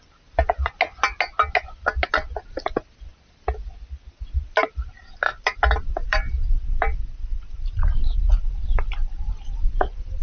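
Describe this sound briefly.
Quick runs of light clicks and clinks from metal cooking gear and charcoal being handled around a Dutch oven.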